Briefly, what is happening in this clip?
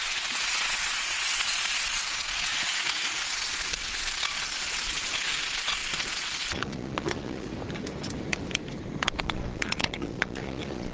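Seafood and tofu sizzling steadily in a hot iron pan.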